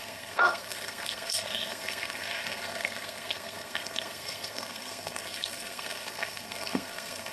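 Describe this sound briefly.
Wooden paddle stirring a large metal pot of thick chicken and potato curry: irregular soft scrapes and knocks against the pot.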